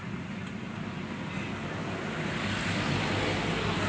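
A vehicle engine running with a low pulsing rumble, getting louder about halfway through.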